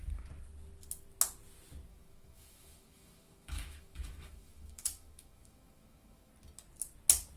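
Plastic Lego pieces clicking and tapping as they are picked up, handled and set on a tabletop: a few scattered sharp clicks, the loudest two close together near the end.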